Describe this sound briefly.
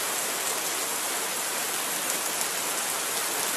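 Steady rain falling, an even, unbroken hiss of many drops that keeps the same level throughout.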